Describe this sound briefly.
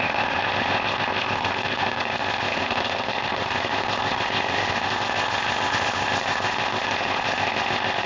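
Sikorsky S-76 helicopter flying close overhead on its approach to land: main-rotor chop over the steady whine of its twin turbine engines, loud and even throughout.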